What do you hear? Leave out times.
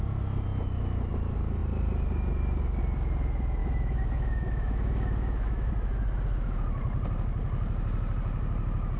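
Harley-Davidson Sportster V-twin engine under way.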